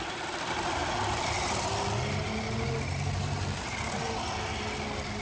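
Car engines idling steadily, a low hum over a constant wash of background noise.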